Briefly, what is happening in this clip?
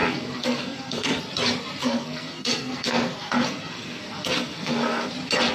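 A metal ladle stirring coconut-milk stew in a metal pan, with irregular clinks and scrapes against the pan's bottom and sides.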